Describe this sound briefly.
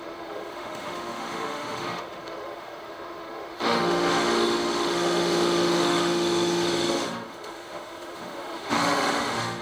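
Milling machine spindle running and drilling out a broken M16 steel stud. A steady machine whine and cutting noise swell louder several times as the drill bites into the metal, easing off in between.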